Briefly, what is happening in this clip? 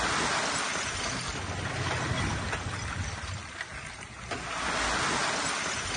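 Dump truck tipping its bed to unload earth.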